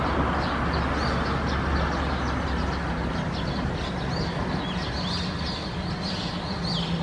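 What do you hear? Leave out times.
Turbofan engines of an Embraer regional jet at takeoff power, heard from afar during the takeoff roll and lift-off.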